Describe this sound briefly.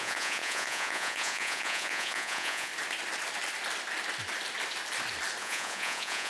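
Audience applauding, steady throughout.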